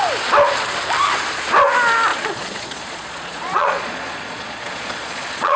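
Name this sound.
dog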